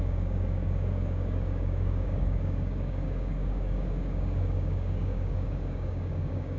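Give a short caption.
Steady low drone of a JR Kyushu YC-1 series hybrid railcar's diesel generator idling at the platform, with a stack of even engine tones over the hum.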